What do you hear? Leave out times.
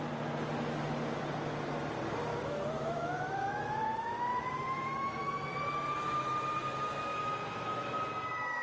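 Fire trucks' mechanical sirens winding up and coasting down.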